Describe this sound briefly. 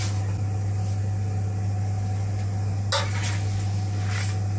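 Clicks and light taps of a utensil against an electric chapati maker as a chapati is lifted and turned, over a steady low hum.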